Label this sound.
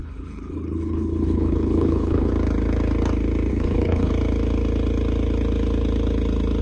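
car exhaust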